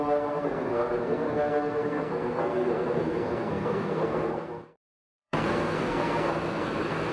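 A vehicle engine running steadily with a droning, pitched hum in a large, echoing shed. The sound cuts off abruptly about four and a half seconds in for half a second, then returns as a steady rushing noise.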